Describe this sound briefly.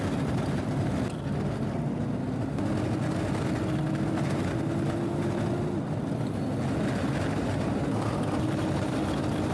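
Motor vehicle running on the road, heard from inside: a steady rumble of engine and road noise, with an engine note that slowly rises and falls in pitch as the speed changes.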